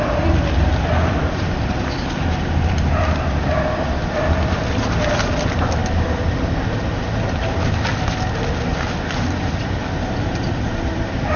Cra., Medellín, Belén, Medellín, Antioquia, Colombia - Parque Perros
Se escuchan murmullos de personas, hay diferentes sonidos de perros, a lo lejos y de cerca, se escuchan tambien cadenas y el trotar de los animales, también se escucha el ruido de un motor y del aire. Se siente tambien una música a lo lejos. Tambien se escucha un avión a lo lejos.
Valle de Aburrá, Antioquia, Colombia, 1 September 2022, ~17:00